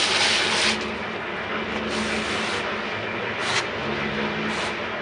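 Garden hose spraying water in bursts: a hiss of about a second at the start, then shorter bursts a few times, over a low steady hum.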